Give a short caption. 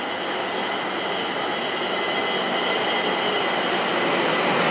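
Light-rail train running along the platform of an underground station: steady rumble of wheels on rail.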